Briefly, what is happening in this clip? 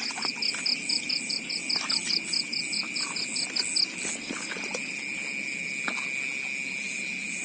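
Night chorus of insects and frogs over a flooded rice paddy.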